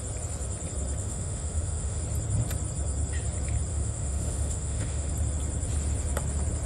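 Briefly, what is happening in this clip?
Steady high-pitched insect chorus with a fine pulsing trill, over a low steady hum, with a few faint clicks.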